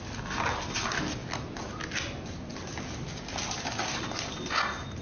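Paper rustling as a page of a large hardcover picture book is turned and handled, in two bursts of rustle, each ending with a sharp tap of the page.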